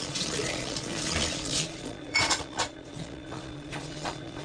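Kitchen tap running into a stainless-steel sink as dishes are rinsed by hand. The water stops about two seconds in, then a dish clinks sharply, followed by a few lighter knocks of dishes being set down, over a faint steady low hum.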